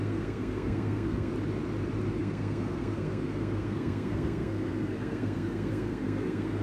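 A steady low rumbling hum with no speech, strongest in the bass, holding unchanged throughout.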